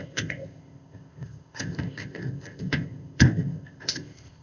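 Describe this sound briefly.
Wrench tightening a black iron gas pipe nipple into a furnace gas valve: bunches of metallic clicks and clanks with heavy knocks carried through the furnace cabinet.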